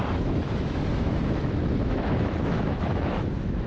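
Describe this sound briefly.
Loud, steady wind buffeting on the microphone from fast downhill skiing, over the hiss of skis running on groomed snow.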